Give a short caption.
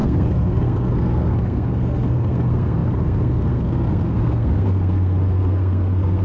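Steady road and engine noise of a car cruising at freeway speed, heard from inside the cabin.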